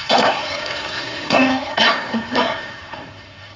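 A steel plate being set on a steel kadhai as a lid, with a handful of metallic clanks that ring briefly, the loudest about one and a half seconds in. A faint sizzle of the rice frying runs underneath and fades near the end.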